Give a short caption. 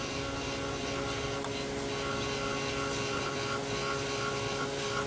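Electric power tailgate lift motor running with a faint steady hum as it lowers a pickup's tailgate.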